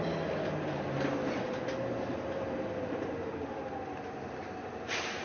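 City bus engine and drivetrain heard from inside the cabin, the whine falling in pitch as the bus slows toward a red light. A short hiss of air about four and a half seconds in.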